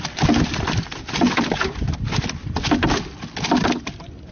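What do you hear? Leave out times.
Live fish flapping in a nylon net inside a wooden boat, with the net rustling as it is handled.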